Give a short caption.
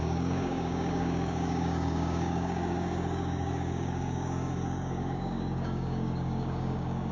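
Small diesel engine of a John Deere 17D mini excavator running steadily.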